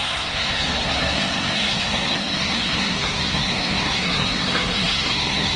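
Band sawmill running steadily, its drive and blade humming as the blade cuts through wadang wood.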